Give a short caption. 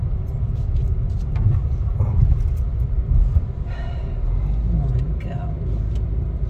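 Car cabin noise while driving slowly: a steady low engine and road rumble.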